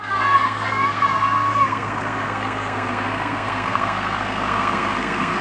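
Children's voices calling out, with one high voice held for about a second and a half near the start, over a steady low hum.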